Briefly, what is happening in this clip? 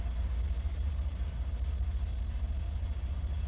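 Locomotive air horn of an approaching CSX freight train sounding two long blasts, each a chord of several tones.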